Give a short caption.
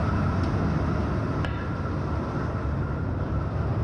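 Crawler pile-driving rig's engine running steadily at close range, a continuous low mechanical drone.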